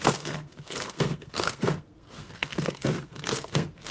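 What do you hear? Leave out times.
Hands squeezing and pressing slime: dense, irregular crackling and crinkling clicks.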